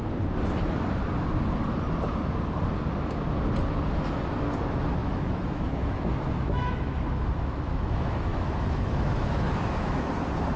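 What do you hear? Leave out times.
City street traffic.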